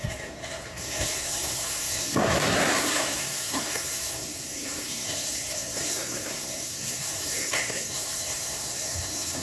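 Kitchen faucet running into a stainless steel sink, a steady hiss of water, briefly louder about two seconds in and shut off at the end.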